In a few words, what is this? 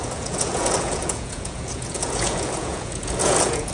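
rain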